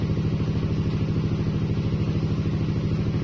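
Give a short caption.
Engine of a mobile rice threshing machine running steadily, with an even rapid pulse.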